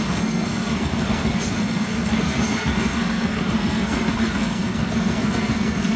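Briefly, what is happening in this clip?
Passenger trains running past on the track.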